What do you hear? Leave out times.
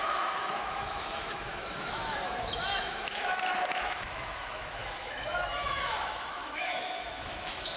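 Basketball game sounds echoing in a gym: a basketball bouncing on the hardwood floor, sneakers squeaking in short high chirps, and players' and spectators' voices calling out.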